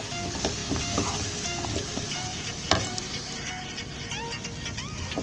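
Potato, pumpkin and Malabar spinach stalks sizzling in oil in a nonstick wok as they are stirred with a wooden spatula, with many small scrapes and clicks of the spatula against the pan and one sharper knock about three seconds in.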